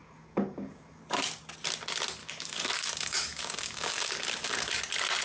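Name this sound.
plastic bag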